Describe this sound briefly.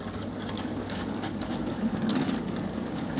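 Miniature garden-railway train running past on its track.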